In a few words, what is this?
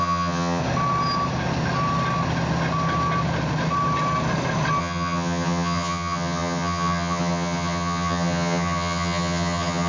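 bulldozer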